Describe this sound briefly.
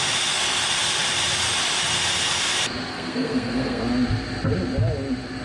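A hole saw on an electric drill cutting through a fiberglass boat transom, with a vacuum hose drawing off the dust at the cut.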